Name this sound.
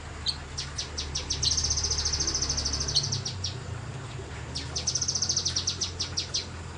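songbird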